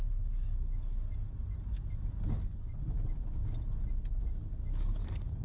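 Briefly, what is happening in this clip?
A 2011 Renault car driving, a steady low rumble of engine and road noise.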